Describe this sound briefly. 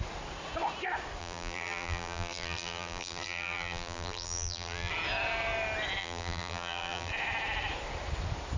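A flock of ewes and lambs bleating, with many short calls overlapping throughout, as the lambs and their mothers call to find each other.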